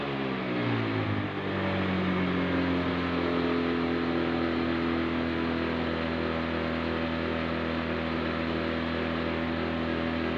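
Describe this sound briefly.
Fuel-injected motorcycle engine running on injector cleaner fed from a pressurised canister. It revs up and down several times.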